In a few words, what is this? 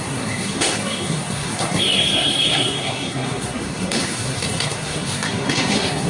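kitchen noise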